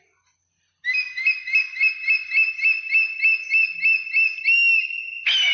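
Bald eagle calling: a rapid series of about fifteen high, thin piping notes starting about half a second in, ending on a slightly longer held note. Then a long, harsh, descending scream near the end.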